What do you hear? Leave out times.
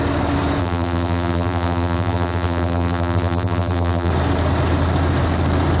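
Steady drone of a truck's engine and tyre and road noise, heard inside the cab at highway speed, with a deep hum underneath.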